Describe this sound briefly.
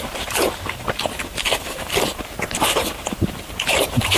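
Biting into and chewing fresh watermelon close to the microphone.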